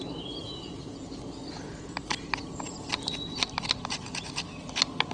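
A knife scraping the bark off a green hazel stick on a wooden stump: a run of sharp, irregular clicks and scrapes, several a second, starting about one and a half seconds in.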